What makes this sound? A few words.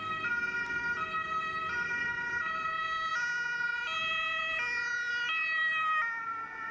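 ambulance siren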